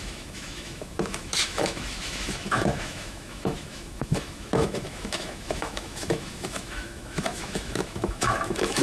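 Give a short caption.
Kittens scrambling and pawing on a cardboard box: irregular scratching, rustling and crinkling of claws on cardboard.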